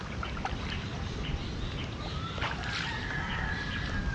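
River water sloshing and splashing around legs wading waist-deep as a fishing net is hauled through it, over a low steady rumble. A faint, drawn-out high tone sounds in the second half.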